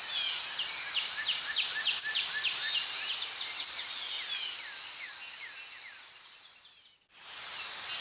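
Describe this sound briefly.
Forest ambience of birdsong over a steady high-pitched insect drone: scattered short chirps and several fast trills of rapidly repeated notes.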